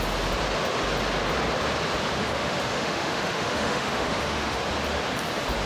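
Steady hiss of sea surf breaking and washing against rocky cliffs and into a sea cave, with intermittent low rumbles of wind on the microphone.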